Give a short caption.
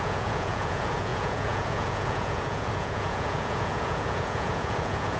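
Model diesel locomotive running along a model railway layout: a steady low rumble.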